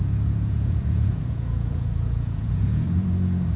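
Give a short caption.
Low, steady engine-like rumble with a hum underneath.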